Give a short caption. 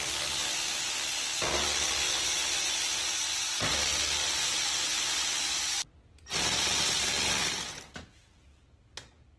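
Milwaukee cordless ratchet running in a series of long spurts, spinning out the screws that hold the fuel pump unit in the top of the Jeep's gas tank.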